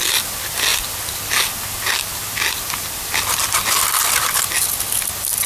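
A person chewing crunchy food close to the microphone: separate crisp crunches a little under twice a second, then a denser run of crunching about halfway through.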